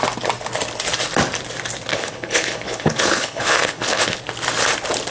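Plastic mailing bag crinkling and rustling as a cardboard box is pushed into it, with a sharp tap about one and a half seconds in and a softer one about three seconds in.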